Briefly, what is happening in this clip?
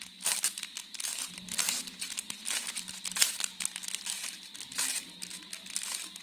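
Plastic 3x3 Rubik's cube being turned by hand.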